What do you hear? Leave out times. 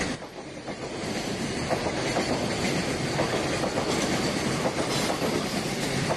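Level crossing alarm sounding.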